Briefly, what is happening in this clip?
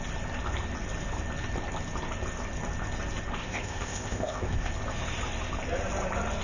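Chili sambal sauce simmering and sizzling in a stainless steel wok, a steady bubbling hiss. A wooden spatula stirs through it.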